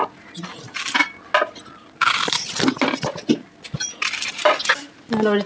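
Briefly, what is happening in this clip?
Ripe plantains being cut into chunks with a knife and dropped into an aluminium idli steamer pot: a run of short knocks and metal clinks.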